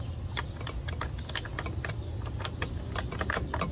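Irregular light clicks and taps of a screwdriver and plastic plug parts being handled at a metal electrical box while a terminal screw is tightened on a 30-amp generator inlet plug.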